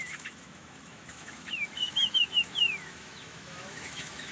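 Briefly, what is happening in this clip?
Opior white-eyes calling in a cage.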